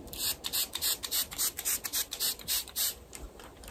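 Pump spray bottle of facial mist sprayed at the face: a rapid run of about a dozen short, high hissing spritzes over roughly three seconds, the first and last a little longer.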